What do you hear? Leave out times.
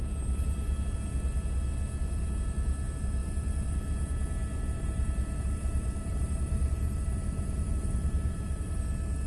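Helicopter in steady forward flight: a loud, unchanging low rumble of rotor and engine, with a few constant high whining tones above it.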